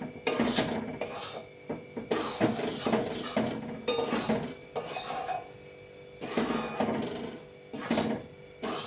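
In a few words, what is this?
spatula scraping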